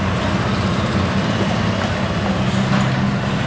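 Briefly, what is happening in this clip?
Steady low mechanical hum, unchanging throughout.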